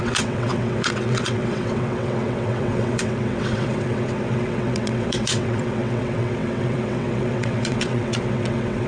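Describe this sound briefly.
Plastic CD jewel case being handled and opened: scattered sharp clicks and taps of the hard plastic case, with brief soft rustling of the paper booklet, over a steady low hum.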